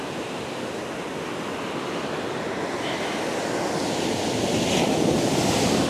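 Ocean surf: waves breaking and washing up the sand, swelling louder about two-thirds of the way through as a wave rushes in.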